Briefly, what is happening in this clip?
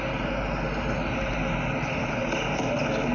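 A short tennis rally.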